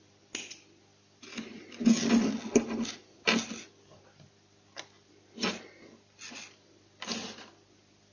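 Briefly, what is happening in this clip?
Small handling noises of fishing line and tackle being worked by hand on a wooden tabletop.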